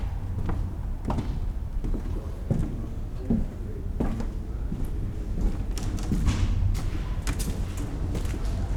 Avenida da Liberdade Fundão, Portugal - Cinema Gardunha
Sounds from an abandoned movie theater
30 July 2014, 12:00